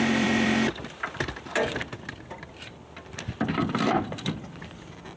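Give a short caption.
A steady mechanical hum from a small running motor, with a few sharp metallic clinks of wrenches on the brake master cylinder.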